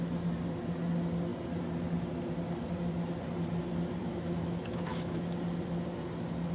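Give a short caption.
Steady hum of a supermarket freezer case running with its glass door open, a low droning tone from its fans and compressor.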